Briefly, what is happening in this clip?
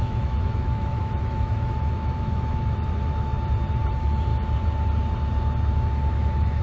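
Inside a jet airliner's cabin while taxiing.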